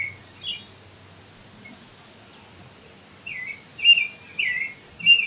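Songbird chirping: short, high, falling notes in a few brief groups, with pauses between them.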